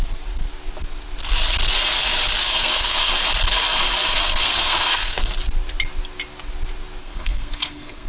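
Hand tools clicking and rattling against parts in a car's engine bay, with a steady loud hiss of about four seconds that starts one and a half seconds in and cuts off suddenly. A low rumble runs underneath.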